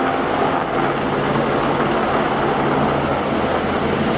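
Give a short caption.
Steady machinery noise.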